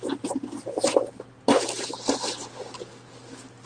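A cardboard shipping box and its packing material rustling and scraping as a hand searches inside it, in irregular scratchy bursts.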